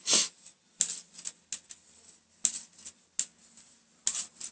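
Metal knitting needles clicking and yarn rubbing as stitches are cast on by hand: faint, irregular light clicks and scrapes, about eight of them.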